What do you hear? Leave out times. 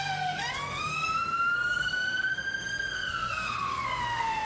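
Wail siren of a London Ambulance Service Volvo XC70 joint response car.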